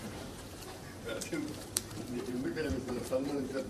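Indistinct low voices murmuring, with a single sharp click about halfway through.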